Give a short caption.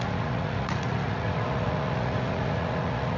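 Heavy diesel engine of a truck-mounted crane running steadily at work.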